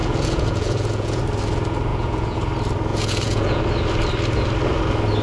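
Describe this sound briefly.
Motorbike engine running steadily while riding along a road, a constant low hum under a haze of road noise.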